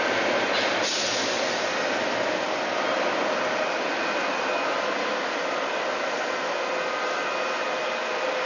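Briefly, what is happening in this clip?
Light rail trains in an underground station.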